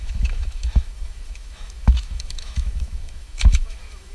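A few scattered sharp clicks and knocks over a steady low rumble.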